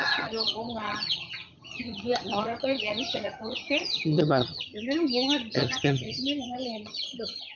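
Chickens clucking, over continual rapid high-pitched chirps that fall in pitch, with one louder call about four and a half seconds in.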